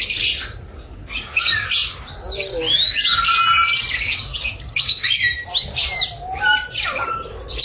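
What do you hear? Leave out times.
A flock of small caged parrots chattering and chirping continuously.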